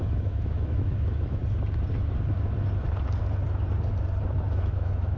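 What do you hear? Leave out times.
Polaris General XP 4 side-by-side's engine running steadily as it drives along a dirt trail, with scattered light rattles and knocks.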